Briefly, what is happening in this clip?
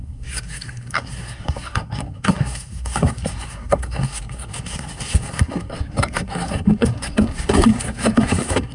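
Hand tools and plastic intake parts being worked: a screwdriver loosening the air intake hose clamp.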